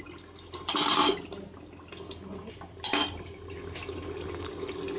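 Fried taro (arbi) pieces tipped into wet masala gravy in an aluminium pressure cooker: a loud wet splash about a second in, then a sharp clink of the metal spatula against the cooker about three seconds in, followed by faint wet stirring in the gravy.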